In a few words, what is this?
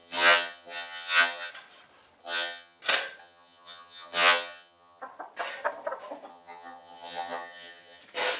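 garden tool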